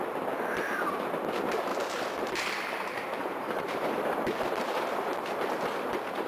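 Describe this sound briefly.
Many fireworks going off at once: a dense, unbroken crackle of bangs and pops.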